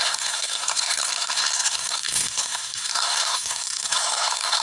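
Rustling and scattered small clicks and taps of hands working the main supply cable into the terminals and retaining clamp of a myenergi Eddi unit, with one sharper click about a second in.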